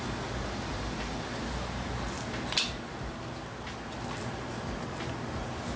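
Hand-held hair dryer running steadily, with a few short sharp ticks about two and a half seconds in and near the end.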